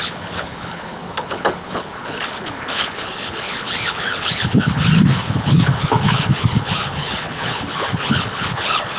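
Carbon fishing pole being handled and pushed out, its sections rubbing and scraping in a string of short rasps. There are a few low thumps about halfway through.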